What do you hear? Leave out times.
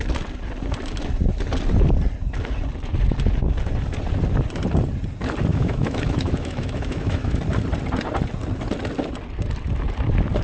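Wind buffeting the microphone over a steady low rumble, with rattling clicks and knocks from a mountain bike rolling fast over a rocky trail.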